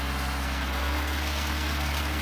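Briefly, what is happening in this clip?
Massey Ferguson 274 four-wheel-drive diesel tractor engine running with a deep, steady drone.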